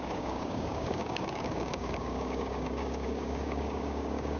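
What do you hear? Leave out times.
Quad bike (ATV) engine running under way on a rough gravel track, a steady drone whose pitch drifts gently up and down with the throttle, mixed with rumble from the ride.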